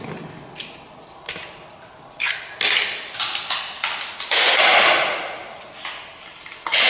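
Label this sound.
water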